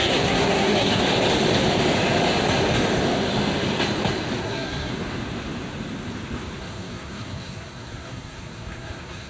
ул. Сакко и Ванцетти, Королёв, Московская обл., Россия - Another two suburban electric trains
Binaural recorded with Zoom H2n and Roland CS-10EM headphones
Центральный федеральный округ, Россия, 23 July 2021